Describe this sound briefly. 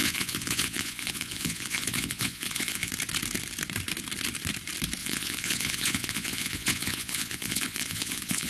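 Steady rain falling: a dense stream of small drop taps with louder single drops hitting now and then.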